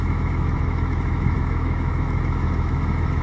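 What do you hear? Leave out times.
Heavy diesel engine of earth-moving machinery running at a steady, low, even note.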